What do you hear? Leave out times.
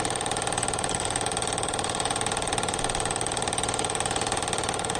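Steady mechanical whirr of a film projector running, with constant even tones and no change throughout.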